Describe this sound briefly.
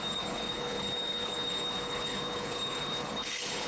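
An induction melting furnace and horizontal continuous casting machine running: a steady industrial drone with a constant high whine.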